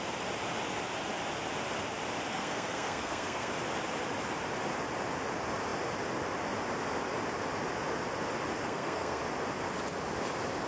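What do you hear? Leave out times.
Loud, steady rushing of the Shyok River in flood, a wide silt-laden torrent running at full force.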